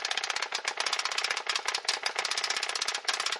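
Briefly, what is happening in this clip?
Homemade airsoft minigun, built around an AIM M4 electric airsoft gun, firing full-auto in rapid clatter.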